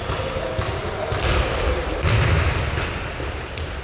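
Basketball bouncing on a hardwood gym floor, with players' footsteps: a handful of separate thumps, the loudest about two seconds in.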